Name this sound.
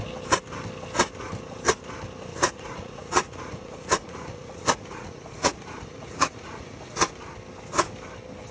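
hit-and-miss engine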